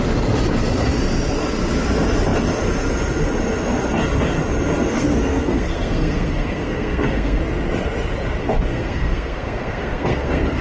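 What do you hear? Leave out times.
Furano-Biei Norokko train heard from its open-window car as it runs along the line: wheels rumbling and clattering on the rails.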